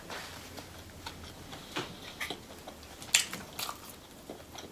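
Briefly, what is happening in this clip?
Close-miked eating sounds of a person biting and chewing lobster tail meat: scattered wet mouth smacks and short clicks, a few of them louder.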